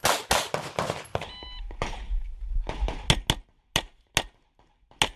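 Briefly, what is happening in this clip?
Semi-automatic pistol fire in rapid strings of shots with short pauses, steel targets clanging when hit. Later the shots come more sparsely over a low rumble.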